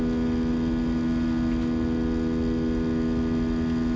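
Steady in-cabin drone of an Airbus A320-232 in flight, from its IAE V2500 turbofan engines and airflow: a strong steady hum with overtones over a low rumble.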